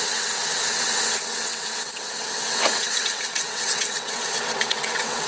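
Chopped onions sizzling in hot vegetable oil in a stainless steel stock pot, a steady hiss, with a few light knocks of a wooden spoon stirring them.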